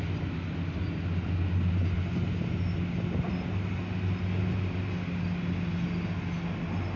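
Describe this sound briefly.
Large diesel engine of a Hitachi EH1100 rigid mining haul truck running with a steady low drone.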